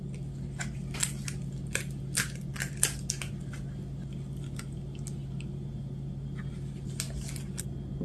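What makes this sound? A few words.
food handling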